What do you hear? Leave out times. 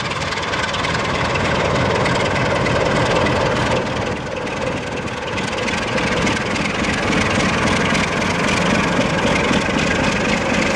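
CFR Class 60 diesel-electric locomotive's twelve-cylinder Sulzer 12LDA28 diesel engine working under load as it pulls a passenger train away from the station. It grows louder as it passes close by, its note rising slightly.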